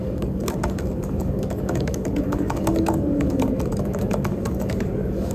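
Typing on a laptop keyboard: a quick, irregular run of key clicks over a steady low room hum.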